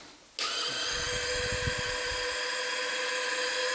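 Small geared electric motor of a peristaltic oil pump switched on about half a second in and running with a steady whine, which the owner thinks comes from the pump's reduction gearbox.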